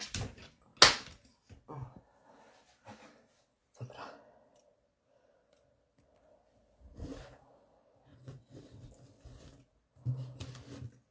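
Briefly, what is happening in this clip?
Scattered clicks and knocks of small objects being handled and set down on a desk.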